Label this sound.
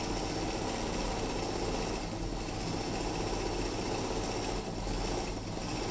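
sewing machine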